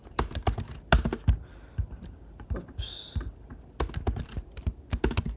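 Typing on a computer keyboard: keys clicking in quick irregular runs, with a pause of about two seconds in the middle.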